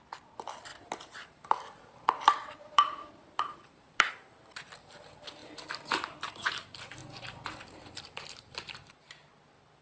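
A spoon and pestle knocking and scraping in a mortar as fermented fish paste (prahok) is scraped in and pounded together with young tamarind paste. The knocks are irregular and stop shortly before the end.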